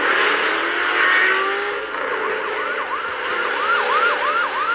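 Police siren in a fast yelp: quick rising-and-falling wails, about three a second, starting about two seconds in over a rushing vehicle noise.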